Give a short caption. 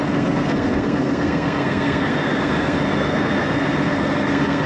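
Tractor engine running steadily at a constant speed.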